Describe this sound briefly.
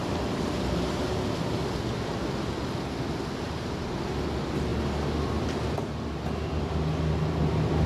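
Passenger ferry Dai-18 Wakato Maru's engine running steadily, with propeller wash churning the water as it pulls away from the floating pier.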